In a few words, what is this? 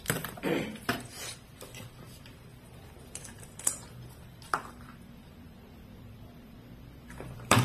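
ornament handling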